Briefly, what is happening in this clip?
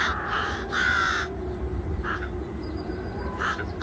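Birds calling over and over, many calls overlapping one another, over a steady low background rumble.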